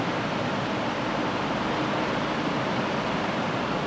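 Steady, even noise with no distinct clicks, knocks or rhythm.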